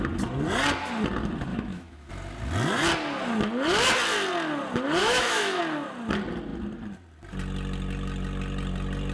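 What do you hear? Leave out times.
Ferrari 458's naturally aspirated V8 through a Novitec exhaust, revved in repeated quick blips that rise and fall in pitch, in three bursts with a steady idle between them.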